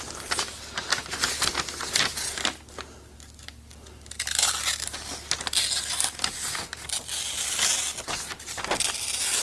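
Brown masking paper being handled, creased and pressed into place by hand, rustling and crackling irregularly.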